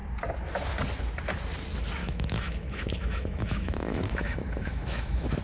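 Light clicks and scrapes of a screwdriver working a Torx screw loose from a plastic steering-column trim cover. A short rattling scrape comes about four seconds in.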